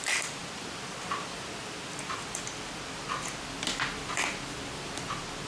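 A clear plastic toy egg capsule being pulled apart and handled, giving sharp plastic clicks and light taps. The loudest click comes just after the start, with a cluster of clicks about four seconds in.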